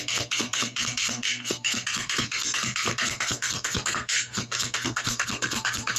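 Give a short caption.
Tarot deck being shuffled by hand.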